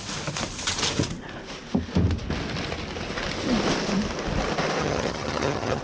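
A plastic bag of boxed food rustling as it is pulled out of a dumpster and handled, with two sharp thumps close together about one and a half seconds in.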